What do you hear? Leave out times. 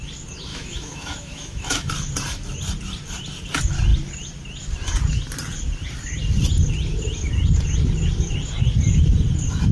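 Rohu fish being scaled against a fixed curved cutting blade.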